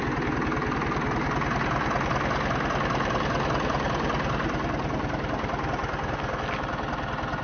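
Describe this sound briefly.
John Deere 450 crawler loader's diesel engine idling steadily, close to the microphone.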